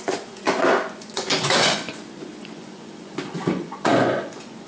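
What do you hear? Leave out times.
Handling knocks and clatters: a boxed frozen lasagna tray is unpacked and put into an over-the-range microwave.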